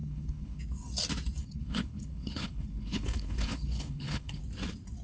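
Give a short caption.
Mouth crunching and chewing a honey butter potato chip: a quick run of crisp crunches.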